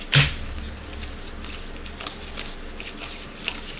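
Trading cards being handled and flipped through by gloved hands, with one sharp click about a third of a second in and faint card ticks after it.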